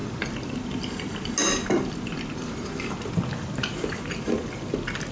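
Metal fork clinking and tapping against a bowl of food while eating, with one sharper clink nearly one and a half seconds in and fainter taps scattered through the rest.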